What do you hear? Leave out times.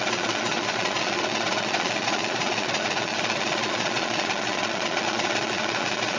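8mm film projector running: a steady, unbroken mechanical clatter from its film-advance mechanism.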